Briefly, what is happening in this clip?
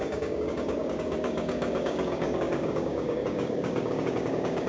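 Chainsaw running loudly, revving up and back down several times.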